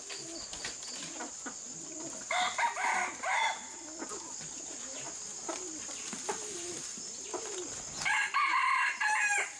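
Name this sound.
chicken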